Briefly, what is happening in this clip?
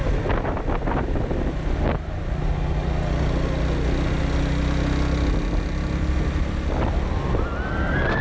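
Motorcycle engine running steadily while riding, with scattered knocks from the road.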